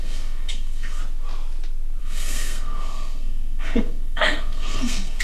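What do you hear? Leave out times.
Two people breathing heavily and kissing.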